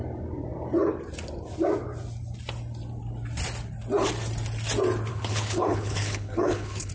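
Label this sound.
dog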